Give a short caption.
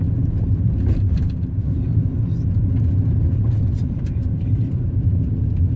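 Car driving, heard from inside the cabin: a steady low rumble of engine and tyres, with scattered light knocks and a couple of brief hissing patches.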